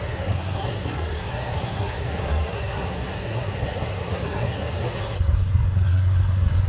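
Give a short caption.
Freight train cars rolling over a bridge with a steady rumble.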